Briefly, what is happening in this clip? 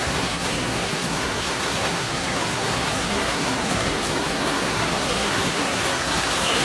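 Wind blowing steadily on the microphone: an even rushing noise.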